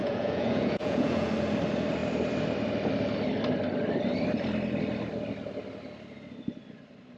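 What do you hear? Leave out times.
BMW R1250GS boxer-twin motorcycle being ridden.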